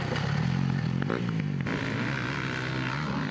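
Dirt bike engines running and revving. The pitch drops just at the start as the throttle is rolled off, then the engine runs on with smaller rises and falls, with other bikes' engines behind it.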